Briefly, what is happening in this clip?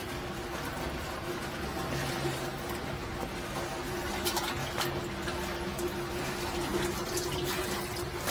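Water running in a sewage sump pit, an even wash of noise over a constant low hum, with a few sharp knocks and clicks scattered through.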